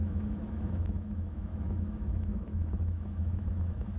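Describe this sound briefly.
Steady low rumble of wind rushing over the microphone and tyre noise from a road racing bicycle riding at speed in a pack.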